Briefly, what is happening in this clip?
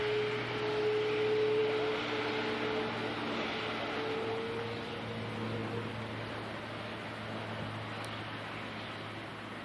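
Airliner engines droning steadily with a low hum and a higher tone that creeps slightly upward.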